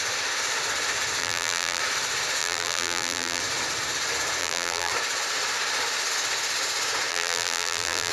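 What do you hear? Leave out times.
Loram shoulder ballast cleaner at work on the track: its engine running and its digging wheel churning through ballast make a loud, steady, hissing rush.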